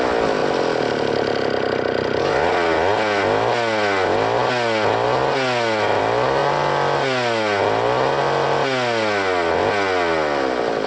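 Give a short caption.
Sears D-49 80cc two-stroke chainsaw, just started, running free with no wood and revved up and down over and over.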